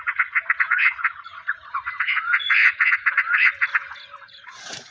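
Duck calls: a fast, even chatter of short notes, about eight a second, fading out about four and a half seconds in.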